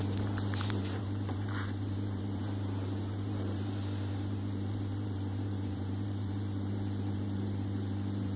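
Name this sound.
hum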